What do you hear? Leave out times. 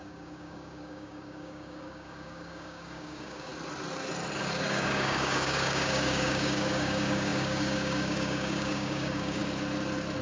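Delivery truck's engine and machinery running.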